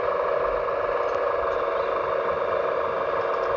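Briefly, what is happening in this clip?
Hydraulic pump of an RC model Liebherr A918 wheeled excavator running, a steady hum with no change in pitch while the boom moves.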